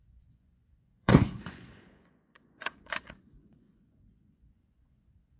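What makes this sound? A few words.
rifle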